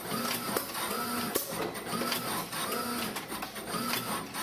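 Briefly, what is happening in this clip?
Suzumo CSS-MSA nigiri rice-ball sushi machine running in continuous production.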